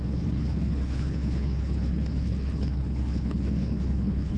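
Wind buffeting the microphone, a steady low rumble, with a few faint clicks from a plastic lure box being handled.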